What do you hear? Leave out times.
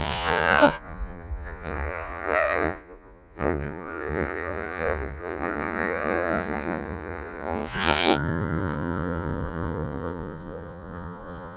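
Electric 1/10-scale RC truggy running over dirt: its motor whines as it speeds up and slows, and its tyres run on the ground, under wind noise on the microphone.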